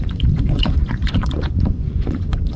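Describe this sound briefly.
Wind rumbling on the microphone and water lapping against a plastic kayak hull, with many small clicks and taps.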